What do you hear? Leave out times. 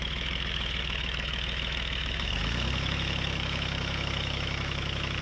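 Tractor engine running steadily at idle.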